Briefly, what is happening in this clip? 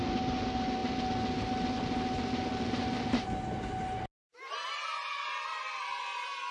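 Ex-JR 205 series electric commuter trains running over a level crossing: dense wheel and running noise.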